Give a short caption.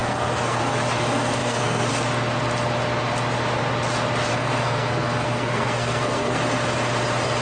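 Steady drone of running shop equipment with a low hum, with softer scraping of a hand plane shaving the edge of a birch floorboard coming and going over it.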